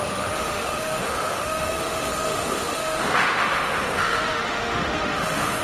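Construction crane hoisting a load: a steady mechanical whine with a brief, louder rasp about three and a half seconds in, after which the whine sits slightly higher.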